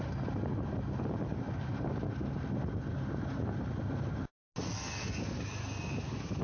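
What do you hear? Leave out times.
Steady engine hum and road noise of a moving vehicle, heard from inside its open-sided cabin.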